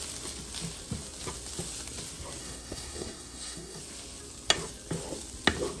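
Wooden spoon stirring and scraping a sardine and onion filling in a nonstick frying pan over a soft, steady sizzle of frying. Two sharper knocks of the spoon against the pan come about four and a half and five and a half seconds in.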